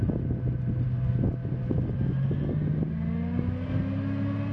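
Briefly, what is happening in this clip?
John Deere 8800i forage harvester running at work in grass silage: a steady, heavy diesel drone with irregular low buffeting.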